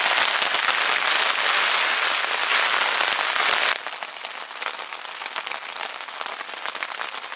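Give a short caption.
Heavy rain drumming on a nylon tent fly, heard from inside the tent as a loud, dense crackling patter.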